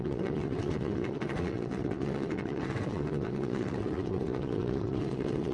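Roller coaster train being hauled up a chain lift hill: the steady clattering drone of the lift chain, with fast, even clicking.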